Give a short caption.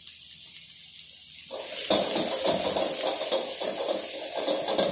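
Hot oil sizzling steadily in a wok on a gas burner.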